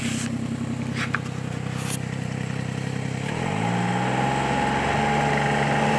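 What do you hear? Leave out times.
Snowmobile engine running steadily at low speed.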